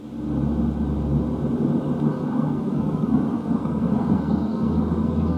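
A steady low rumble with a faint hiss above it, without speech.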